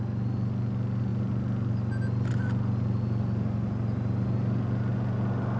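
A vehicle engine idling: a steady, unchanging low hum, with a faint brief chirp about halfway through.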